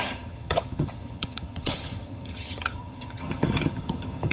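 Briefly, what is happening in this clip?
Uncooked rice grains poured into a plastic rice container.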